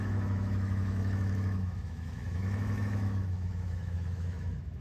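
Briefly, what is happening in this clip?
Diesel engine of a Ford F-350 mud truck revving hard and held at high revs in several long pulls while stuck in deep mud.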